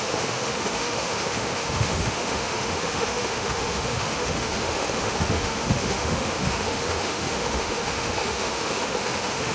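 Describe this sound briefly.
Mountain stream rushing over granite boulders in a small cascade: a steady, even rush of water.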